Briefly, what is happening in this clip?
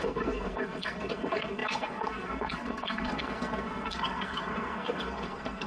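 A person chewing a mouthful of soft steamed bun, with many irregular mouth clicks and smacks.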